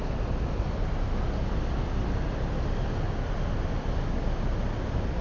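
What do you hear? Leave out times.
Steady harbour-side ambience: a continuous deep rumble under a wash of noise, with no distinct events.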